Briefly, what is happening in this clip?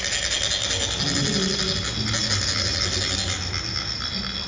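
Several chak-pur, ridged metal funnels of coloured sand, scraped with metal rods to trickle sand onto a Tibetan sand mandala.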